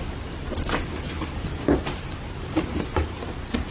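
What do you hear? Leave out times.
A small bell on a pink pom-pom feather cat toy jingling in short runs as the toy is dragged and batted, with sharp thumps and scrapes of a cat's paws pouncing on a carpeted scratching ramp.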